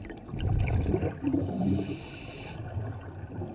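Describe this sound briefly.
Scuba regulator breathing underwater.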